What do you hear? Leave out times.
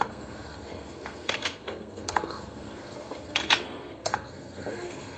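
Knife blade clicking and tapping against the bottom of a metal baking tray while cutting set starch pudding into cubes: about a dozen sharp, irregular clicks, several in quick pairs.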